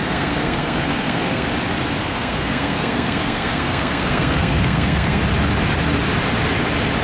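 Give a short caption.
Steady heavy thunderstorm rain falling on trees and ground.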